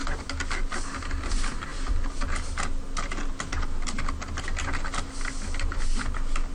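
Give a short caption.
Typing on a computer keyboard: a quick, uneven run of key clicks as a line of code is entered.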